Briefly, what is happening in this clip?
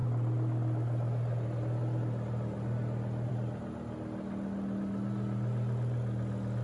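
BMW M6 E63's V10 engine running steadily through an aftermarket Kreissieg F1 exhaust.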